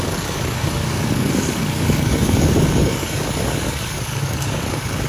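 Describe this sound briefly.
Farm quad bike engine running as the bike drives across a field.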